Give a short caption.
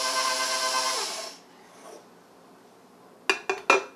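Stand mixer motor running with a steady hum.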